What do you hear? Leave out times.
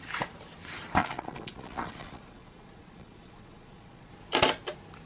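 Canon 90D DSLR being handled, with a run of small clicks and button presses.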